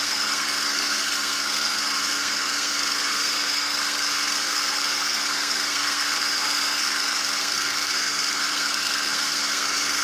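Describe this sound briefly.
P-51 Mustang's Packard Merlin V-12 engine running steadily at reduced power on a landing approach, with the rush of airflow, heard from inside the cockpit.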